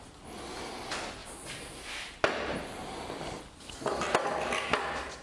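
Wooden sawhorses being set down and shifted on a stone-tile floor: wood scraping and knocking on stone, with one sharp knock about two seconds in.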